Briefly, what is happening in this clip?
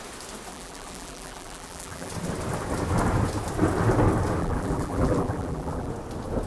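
Heavy rain with a long roll of thunder.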